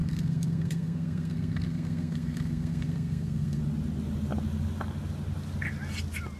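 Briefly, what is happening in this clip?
Nissan Titan's 5.6-litre V8 running steadily.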